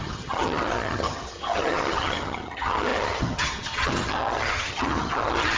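Boots wading through water in a flooded mine passage, a slosh with each step, roughly one a second.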